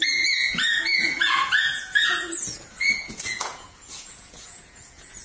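A dog giving a quick run of high-pitched yips, about three a second for two and a half seconds, then a couple more.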